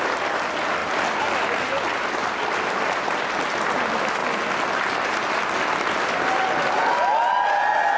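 Theatre audience and cast applauding steadily, with a few voices calling out near the end.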